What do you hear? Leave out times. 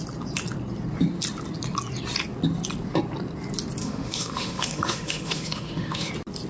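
Close-up eating sounds: wet chewing of rice and curry with many small sharp mouth clicks and smacks, scattered irregularly, over a steady low hum. There are soft squishes from fingers mixing rice and curry on a metal plate.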